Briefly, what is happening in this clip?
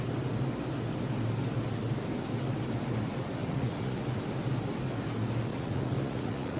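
Red coloured pencil scratching on paper in many quick shading strokes, over a steady low hum.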